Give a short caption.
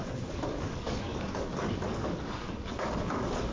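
Metal folding chairs being set out and moved around on a stage, with irregular knocks, clatters and scrapes, plus footsteps as the actors take their places.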